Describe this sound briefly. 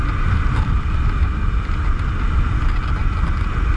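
Harley-Davidson V-twin motorcycle cruising steadily at highway speed: a constant engine drone mixed with heavy wind rush over the microphone, with no changes in pace.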